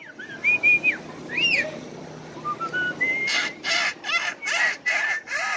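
Caged myna calling: a few clear whistled notes that rise and fall, a short rising series of notes, then a quick run of about seven harsh calls, roughly three a second.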